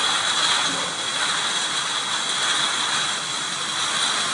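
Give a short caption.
Glass-bottle production line running: conveyor machinery gives a steady hiss with a constant high whine, and louder surges of noise come and go several times.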